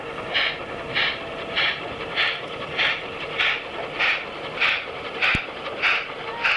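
Exhaust beats of unrebuilt Bulleid Battle of Britain class three-cylinder 4-6-2 steam locomotive No. 34072 working hard on the approach: a slow, even chuff, a little under two beats a second, each beat a sharp blast.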